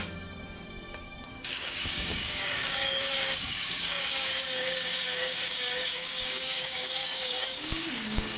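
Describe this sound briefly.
Angle grinder cutting a ceramic wall tile.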